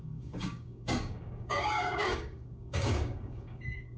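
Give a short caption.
Handling noise as a gloved hand reaches into a small potted lemon tree: several short rustles and knocks among the leaves and branches.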